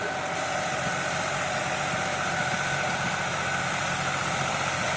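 New Holland 6010 tractor's diesel engine running steadily as it pulls a seven-tine chisel plough through dry soil.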